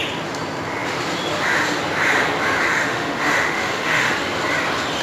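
A crow cawing: a run of about six harsh caws in quick succession, starting about one and a half seconds in.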